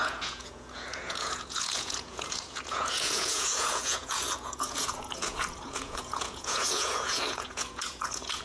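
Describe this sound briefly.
A person biting and chewing crispy air-fried rice-paper-wrapped chicken.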